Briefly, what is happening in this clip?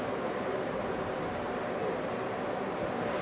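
Steady room tone: a constant even hiss and hum, with no distinct events.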